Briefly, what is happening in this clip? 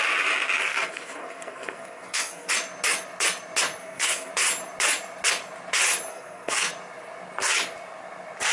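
Masamoto santoku blade slicing through a hand-held sheet of paper flyer.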